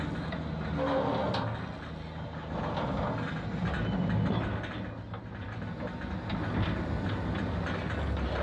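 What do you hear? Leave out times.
John Deere 6170M tractor's diesel engine running steadily while it pulls a steel box scraper, with soil scraping and piling into the scraper's bowl and the scraper's steelwork rattling and clanking.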